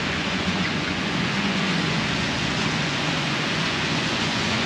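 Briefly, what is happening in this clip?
Heavy rain falling on an open umbrella overhead and on the wet street, a steady even hiss, with a faint low hum of traffic beneath.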